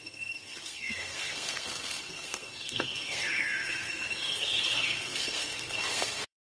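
Three high animal calls, each sliding downward in pitch: one about a second in, a longer one around three seconds, and a third around four and a half seconds. A steady high whine and faint clicks run beneath them, and the sound cuts out abruptly near the end.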